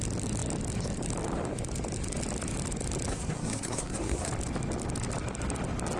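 Wind buffeting the microphone of a phone mounted on a moving motorbike, a steady loud rumble with the bike's engine and tyre noise underneath.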